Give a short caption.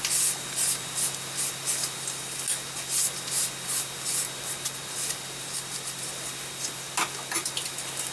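Kitchen scissors snipping into a stiff sheet of dried kombu kelp: a long irregular series of short, crisp clicking snips.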